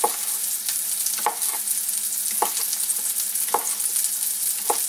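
A chef's knife slicing a hot link sausage, tapping the plastic cutting board about once a second, over the steady sizzle of onions and mushrooms sauteing in butter.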